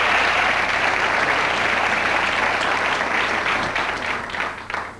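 Studio audience applauding. The applause thins out to scattered claps and stops about five seconds in.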